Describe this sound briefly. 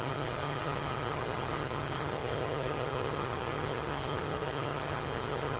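Steady machine hum with an even hiss, unchanging throughout, of the kind made by a fan or air-handling unit.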